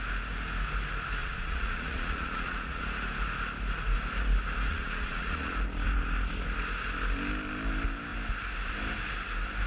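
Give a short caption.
Dirt bike running along a gravel track, heard from a helmet-mounted action camera: steady engine noise under a heavy low rumble of wind on the microphone.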